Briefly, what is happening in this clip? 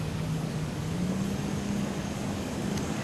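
Distant engine running with a steady low drone.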